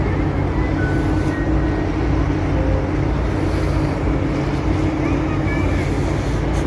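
Boat engine running with a steady low drone, with a few faint high chirps over it.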